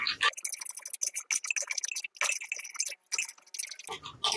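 A spoon stirring a thin mixture of vinegar and spices in a clay pot, with faint, irregular clicks and scrapes of the spoon against the pot.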